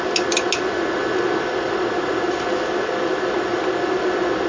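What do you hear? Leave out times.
Steady hum and whir of bench test equipment cooling fans, with a few faint, sharp clicks scattered through it.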